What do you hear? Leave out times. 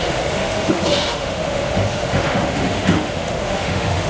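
Oyster omelettes frying on a gas-fired flat iron griddle: a steady rumble and hiss with a few light clicks.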